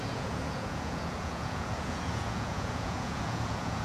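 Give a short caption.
Distant, steady rumble of a departing Rotem Silverliner V electric commuter train, fading as it pulls away.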